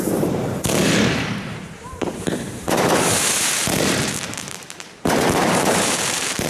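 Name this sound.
fireworks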